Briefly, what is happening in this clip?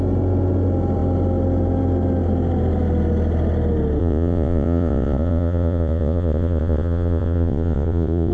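Palfinger truck-mounted forklift's engine running as it carries a bundle of lumber.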